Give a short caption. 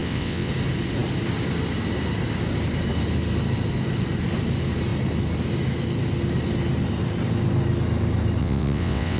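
Freight cars rolling past with steady wheel and rail noise and a thin, high wheel squeal.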